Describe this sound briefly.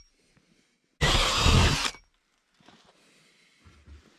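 18 V cordless drill with a twist bit drilling into a ribbed steel roof panel in three bursts.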